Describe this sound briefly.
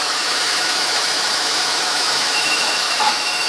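Steady noise of sawmill machinery running.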